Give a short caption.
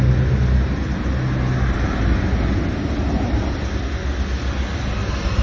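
A motor vehicle drives past.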